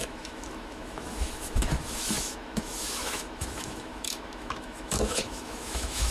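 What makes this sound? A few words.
box cutting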